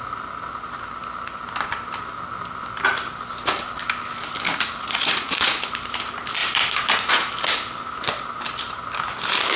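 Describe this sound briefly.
Cellophane shrink wrap being torn and peeled off a plastic CD jewel case: bursts of sharp crackling and crinkling, with clicks from the hard plastic case being handled. A steady faint hum runs underneath.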